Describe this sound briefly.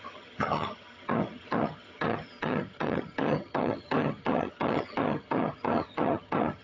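Hammer striking a wood chisel to chop into a wooden table leg.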